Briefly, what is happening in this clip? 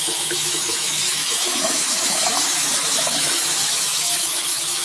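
Water running steadily from a sink tap and splashing over a small puppy held in cupped hands beneath it.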